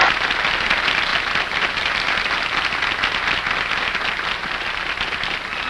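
Audience applause: many hands clapping in a dense patter that slowly thins out. An orchestra with strings starts playing near the end.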